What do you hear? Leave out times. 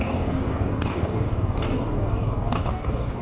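Motorcycle engine running with a rapid low pulsing as the bike pulls out and rides along the highway, with wind rushing across the microphone and a few sharp knocks.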